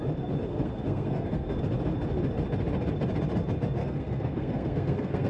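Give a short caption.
Wooden roller coaster train rolling slowly through the brake section into the station.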